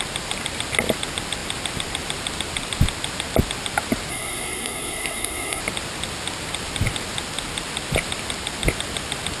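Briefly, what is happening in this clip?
Underwater sound picked up by a GoPro in its waterproof housing: a quiet hiss with about fifteen scattered knocks and clicks.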